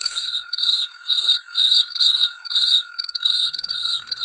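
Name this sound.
frog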